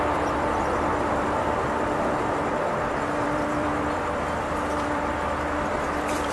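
Eastern and Oriental Express passenger coaches rolling past on the rails: a steady running noise with a faint steady hum through it, and a quick run of clicks near the end.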